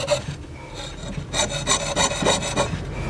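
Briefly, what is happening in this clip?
Jeweller's piercing saw cutting sheet brass along a paper template, a fast run of short rasping strokes that stops briefly a few times.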